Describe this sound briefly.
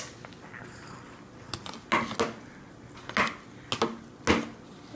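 Spoons clinking and scraping against a metal-rimmed feeding bowl, about eight sharp separate clinks at irregular intervals.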